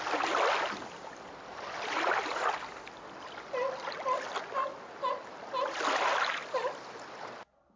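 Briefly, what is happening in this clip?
Sphynx cat pawing and shifting about in a litter box of pellet litter: several rustling scrapes of the pellets.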